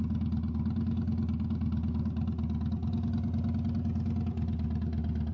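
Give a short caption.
2008 Harley-Davidson Dyna's Twin Cam V-twin idling steadily through aftermarket Python mufflers.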